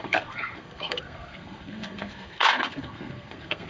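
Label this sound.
metal parts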